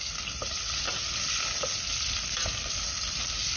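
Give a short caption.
Pork frying in a pot set in a wood campfire, sizzling steadily with the fire crackling in short sharp pops.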